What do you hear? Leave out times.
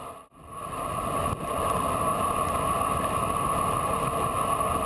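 Steady wind rush over a bike-mounted action camera during a fast road-bicycle descent, with a dense buffeting roar.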